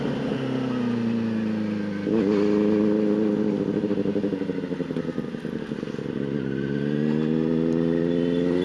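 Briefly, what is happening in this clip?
Benelli TNT 600i's inline-four engine, heard through a loud IXIL aftermarket exhaust, riding through traffic. The revs climb and fall several times.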